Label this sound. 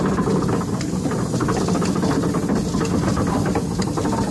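steam engine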